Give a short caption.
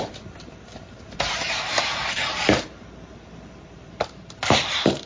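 A puppy's plastic cone collar scraping along a tiled floor and knocking against it.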